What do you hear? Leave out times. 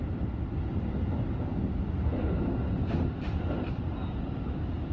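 JR Central 313 series electric train running along the line, heard from inside the front car: a steady low rumble of wheels on rail, with a few faint knocks from the track scattered through.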